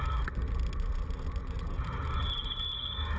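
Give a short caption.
Dog scooter moving fast over a gravel forest road behind a two-dog team: a loud, steady low rumble of wind buffeting the camera microphone and the wheels rolling on gravel.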